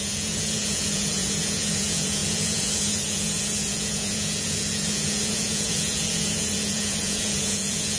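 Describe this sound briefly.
Paint booth ventilation running with a steady low hum.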